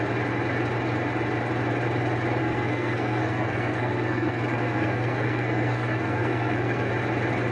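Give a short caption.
A machine running steadily with a constant low hum and an even mechanical noise over it, with no change in speed or level.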